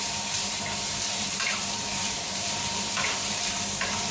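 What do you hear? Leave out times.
Sponge gourd, mushrooms and red chili stir-frying in olive oil in a nonstick wok: a steady sizzle with a utensil knocking and scraping against the pan at irregular intervals.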